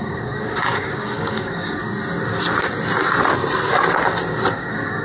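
A paper instruction sheet rustling and crackling as it is handled and unfolded: one sharp crackle just under a second in, then a cluster of crinkles and crackles between about two and a half and four and a half seconds.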